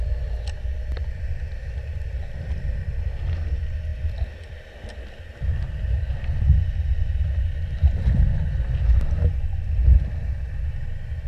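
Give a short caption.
Low, noisy rumble of canal water churning around a submerged camera.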